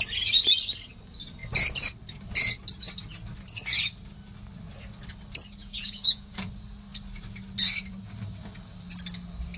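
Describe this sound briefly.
Peach-faced lovebirds chattering in shrill, high chirps that come in scattered bursts.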